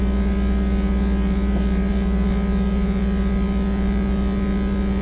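Steady electrical mains hum and buzz: a low drone with a stack of higher steady tones on top, unchanging throughout.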